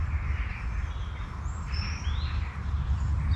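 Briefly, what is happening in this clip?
Woodland birds calling and singing, many short chirps overlapping throughout, over a steady low rumble.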